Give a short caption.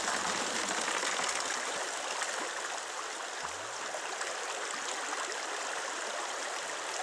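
Shallow river running over rocks: a steady hiss and gurgle of flowing water, with a few faint clicks here and there.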